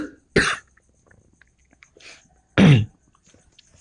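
A person coughing and clearing the throat in three short bursts: one tailing off at the start, a brief one just after half a second, and a harsher one about three seconds in.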